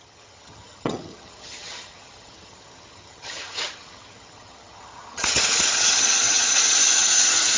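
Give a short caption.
MIG welder arc crackling as it welds the steel laminations of a microwave oven transformer core together.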